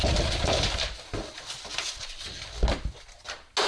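Paper rustling as a folded air-filter instruction sheet is handled, over low thumps of handling noise on a hand-held camera's microphone. A sharp, short swish comes near the end.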